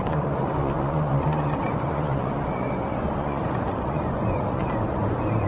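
Steady low engine drone whose hum drops a little in pitch partway through, with a few faint short bird chirps above it.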